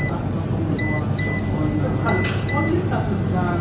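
Solar inverter's touch-panel keys beeping as they are pressed: about five short, high, single-pitched beeps, some in quick pairs, as the settings menu is stepped through. A low steady hum runs underneath.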